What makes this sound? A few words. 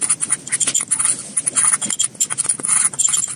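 spoon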